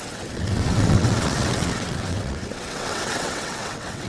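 Wind rushing over the microphone of a moving skier, with skis hissing over slushy spring snow; a gust of low buffeting rumble swells about a second in.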